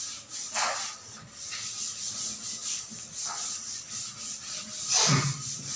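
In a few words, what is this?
chalkboard eraser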